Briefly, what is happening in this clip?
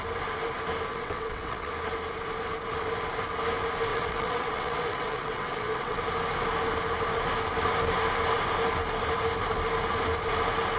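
Onboard sound of a Honda NC750S DCT's parallel-twin engine running at a steady cruise under wind and road noise, with a steady whine holding one pitch. It grows gradually louder.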